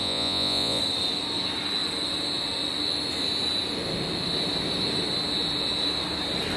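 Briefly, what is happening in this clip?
SJ110 single-stage plastic pelletizing extruder line running, with PE/PP scrap being fed: a loud, steady machine noise.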